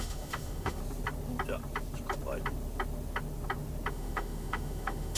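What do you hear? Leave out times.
Inside the cab of a Mercedes-Benz Actros SLT truck.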